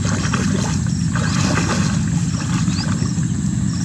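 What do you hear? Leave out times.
Water sloshing and splashing unevenly as a woven bamboo fishing basket is pushed and scooped through shallow stream water by someone wading, over a steady low motor drone.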